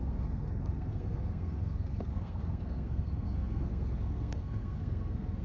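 Motorboat underway: a steady low rumble of its engine running, with one brief sharp click about four seconds in.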